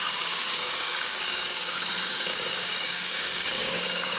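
Electric hand mixer switched on right at the start and running at one steady speed, its motor humming and its wire beaters whisking a runny filling of cream, crème fraîche, eggs and lemon juice in a plastic bowl.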